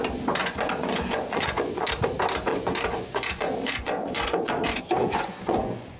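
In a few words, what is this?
ratchet wrench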